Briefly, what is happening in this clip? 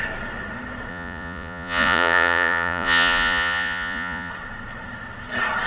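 Ice skates scraping and stopping on the rink ice, about five sharp swishes that fade out in the arena's echo.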